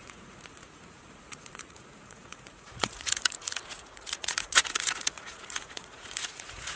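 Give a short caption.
Wood campfire of sticks and split logs crackling.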